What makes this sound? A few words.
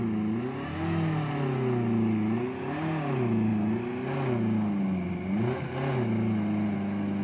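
car engine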